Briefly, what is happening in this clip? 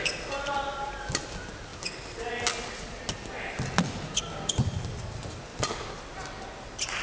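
Badminton rally.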